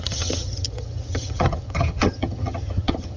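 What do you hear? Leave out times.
Scattered clicks and taps of a hand screwdriver and plastic trim as screws are driven into the lower dash panel under the steering column, over a steady low hum.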